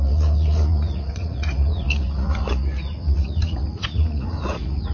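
Outdoor eating sounds: short clicks of chopsticks against ceramic bowls and chewing, over a low rumble. Birds chirp now and then behind a steady high insect buzz.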